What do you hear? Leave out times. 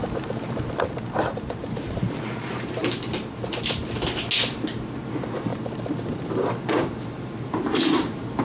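Cardboard box being handled and opened by hand: scattered clicks, scrapes and rustles against the lid.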